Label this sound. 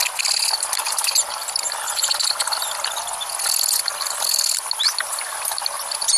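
hacksaw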